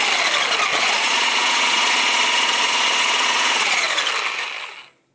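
Handheld electric mixer with a wire whisk attachment running in a ceramic mug of coffee and milk, frothing it. Its steady motor whine dips in pitch briefly about half a second in, then winds down and stops near the end.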